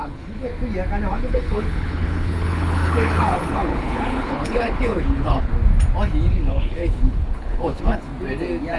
Hualien-Taitung Coastal Highway, Fengbin Township - Tourists
Tourists, Hot weather, Traffic Sound, Sound of the waves